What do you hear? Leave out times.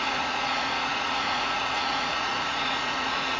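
Electric heat gun blowing hot air to shrink heat-shrink tubing over a micro USB cable end: a steady fan rush with a constant whine.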